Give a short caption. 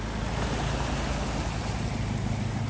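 Floodwater washing and sloshing across a flooded street, with a steady low hum of vehicle engines running.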